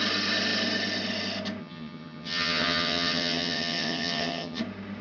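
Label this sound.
wood lathe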